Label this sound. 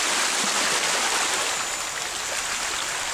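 waves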